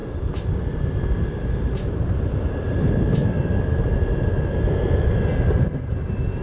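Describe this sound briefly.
Boosted Mini S electric skateboard riding at about 25 km/h: heavy wind rumble on the microphone over a steady high whine from the board's belt-drive motors.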